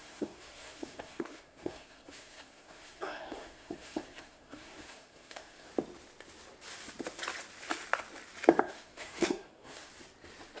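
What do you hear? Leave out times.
Plastic bag crinkling and rustling under the hands as a wet wool felt hood is pulled and stretched down over a plastic-wrapped hat block.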